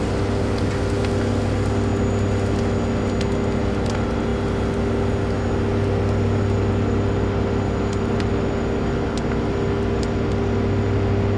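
A steady low mechanical hum with a few constant tones over a soft hiss, with a few faint clicks.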